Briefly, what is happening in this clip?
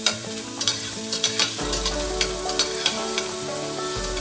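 Diced onions sautéing and sizzling in a stainless steel pot, stirred with a slotted metal spatula that scrapes and clinks against the pot over and over.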